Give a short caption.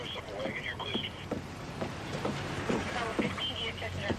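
Outdoor ambience starting suddenly just after the cut: a low steady hum like distant traffic, with quick high chirping calls, typical of small birds, and indistinct voices.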